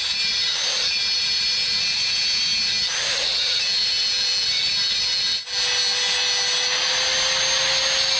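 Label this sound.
angle grinder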